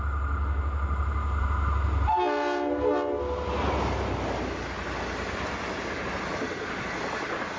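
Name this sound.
train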